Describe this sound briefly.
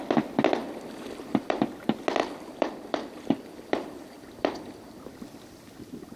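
Fireworks display.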